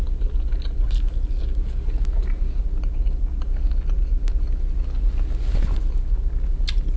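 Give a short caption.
Close-miked chewing and biting of pan-fried capelin eaten by hand, a run of wet mouth clicks and small crunches, over a steady low hum.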